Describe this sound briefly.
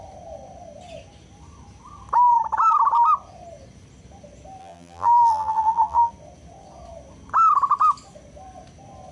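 Zebra dove (perkutut) cooing.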